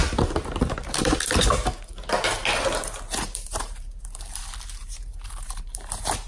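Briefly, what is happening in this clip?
Glittery slime being pulled out of a plastic palette tray and squeezed by hand: dense sticky crackles, pops and squelches.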